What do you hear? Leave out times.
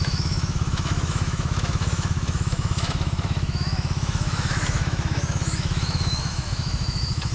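Battery-electric radio-controlled car driving around an asphalt track, its motor whine rising and falling in pitch as it speeds up and slows, with a few brief bursts of tyre scrub.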